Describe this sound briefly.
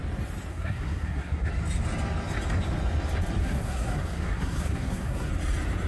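Covered hopper cars of a freight train rolling past: a steady rumble of steel wheels on the rails, with occasional clicks as the wheels cross rail joints.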